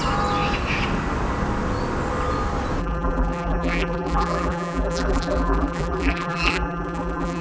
Bells are ringing and birds are singing. General ambience of this semi-rural place.